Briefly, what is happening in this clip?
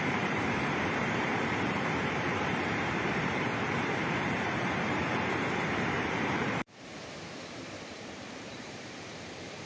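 Thamirabharani river in full flood, fast white water rushing over rocks in a steady loud rush.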